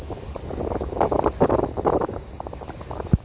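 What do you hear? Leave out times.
Low rumble and wind buffeting on the microphone from a vehicle driving on a dirt road.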